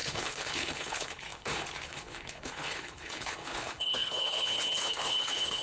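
Plastic bag of dry penne pasta crinkling as it is opened and handled, with small clicks and a knock, then the dry pasta rattling as it is poured into a cup. A thin, steady high tone sounds under the last two seconds.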